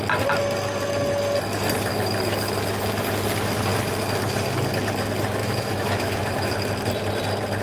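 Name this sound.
electric motor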